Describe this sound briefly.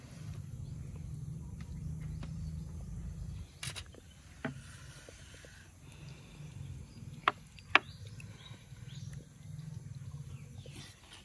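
Close-up eating sounds: low rumbling chewing noises that come and go, with a few sharp clicks and smacks.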